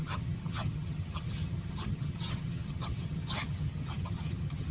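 Pencil sketching on thick sketchbook paper: short scratchy strokes of the lead across the page, irregular, about two to three a second.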